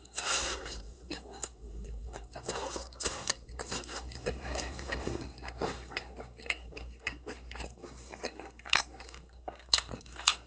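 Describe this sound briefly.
Close-miked biting and chewing of a shrimp pizza slice and its baked crust: a long run of sharp, separate crunches with chewing in between.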